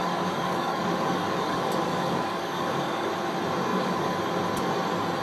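Large metalworking lathe running steadily while its tool faces a big metal disc: an even machine hiss with a steady whine and a couple of faint ticks.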